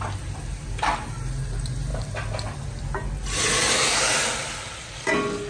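Tadka of hot oil with garlic and chillies sizzling in a steel pan. About three seconds in it is poured into the pot of cooked dal, which brings a loud sizzle that swells and fades over about a second and a half. There are two sharp knocks, about half a second in and near the end.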